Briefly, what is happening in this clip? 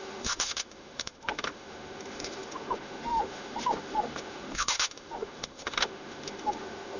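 Light handling noises on a hardboard panel: a steel rule and hands tapping, knocking and rubbing on the board and its paper stencil, in scattered clusters of small clicks with a few brief squeaks, over a steady low hum.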